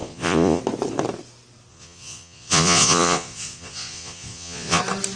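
Small plastic toy pieces clicking and clattering against a plastic playset. The clicks stop for about a second, then a sharper clatter about three seconds in, followed by a few lighter clicks.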